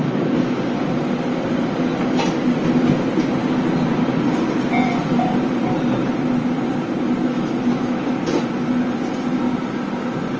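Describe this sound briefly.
Interior running sound of a JR West KiHa 40 diesel railcar heard from the seat directly above its underfloor diesel engine: a steady engine drone mixed with wheel and rail noise.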